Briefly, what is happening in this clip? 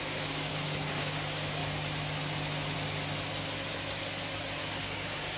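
DMG Mori NLX2000SY CNC turning center running with its spindle turning: a steady machine hum with a few held low tones over a haze of noise.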